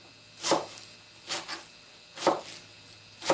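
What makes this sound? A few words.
knife chopping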